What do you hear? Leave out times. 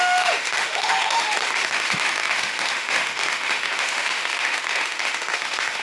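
Audience applauding, dense and steady.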